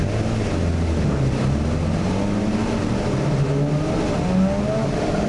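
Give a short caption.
Ford Focus RS's turbocharged 2.3-litre four-cylinder with a Borla ATAK exhaust, heard inside the cabin under load on track. Its pitch climbs and drops back several times in succession.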